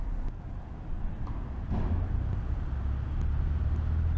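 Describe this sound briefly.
Street traffic.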